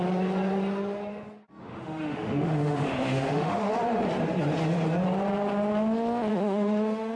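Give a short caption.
Rally car engines, 1.6-litre turbocharged four-cylinder World Rally Cars, accelerating hard past: the engine note climbs and drops sharply at each upshift.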